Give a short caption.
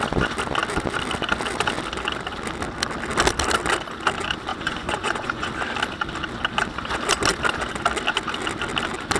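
Bicycle rolling fast over a rough, uneven woodland trail: a continuous rumble of tyres and rattle from the bike.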